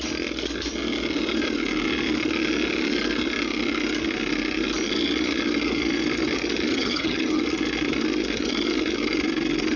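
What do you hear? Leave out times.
Two Beyblade Burst tops, Zillion Zeus I.W. and Holy Horusood, spinning in a clear plastic stadium: a steady whirring scrape of their tips on the stadium floor.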